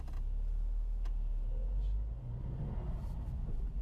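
Cabin sound of a Seat Ibiza's 1.8 20-valve turbocharged four-cylinder engine and road rumble as the car pulls forward in traffic. The engine note rises over the last couple of seconds.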